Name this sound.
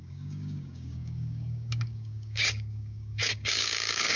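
power drill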